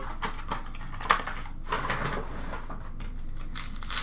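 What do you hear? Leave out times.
Hockey card box and its shiny wrapped packs being opened by hand: irregular tearing and crinkling of wrappers and card stock.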